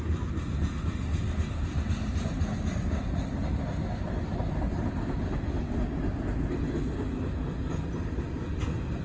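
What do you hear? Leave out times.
Freight cars of a long mixed train, tank cars and hopper cars, rolling past: a steady low rumble of steel wheels on the rails.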